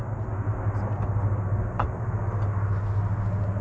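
A steady low rumble with two sharp knocks of stone on stone, about two seconds apart, as stones are laid along the base of a wall.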